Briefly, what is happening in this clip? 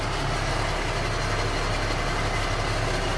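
Caterpillar C7 diesel engine of a heavy truck running steadily at idle.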